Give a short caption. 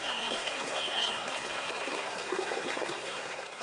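Steady rush of a waterfall.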